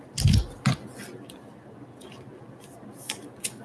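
Baseball cards and foil card packs being handled on a wooden tabletop: a quick cluster of taps and thumps about half a second in, then two short crisp clicks near the end.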